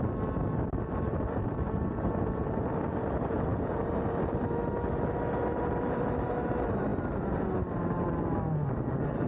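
Two-stroke racing kart engines running under a loud rush of wind noise. A faint engine whine holds steady, then drops in pitch about eight seconds in as the throttle comes off.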